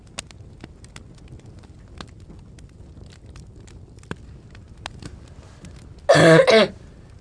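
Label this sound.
cough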